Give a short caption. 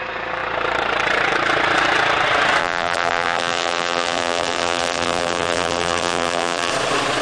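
Air ambulance helicopter flying close by as it comes in to land.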